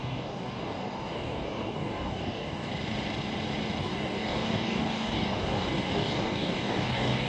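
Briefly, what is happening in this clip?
KTM 1290 Super Adventure's V-twin engine running at road speed, under a steady rumble of wind and tyres on gravel. The engine note stands out and fades again several times as the throttle changes.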